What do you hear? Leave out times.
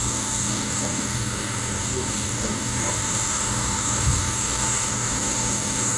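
Tattoo machine buzzing steadily as it needles skin.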